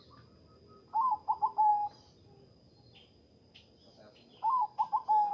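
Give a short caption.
Zebra dove (perkutut) cooing.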